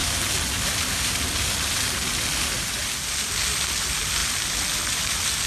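Water jets of a ground-level plaza fountain shooting up and splashing back down onto stone paving: a steady wash of splashing water.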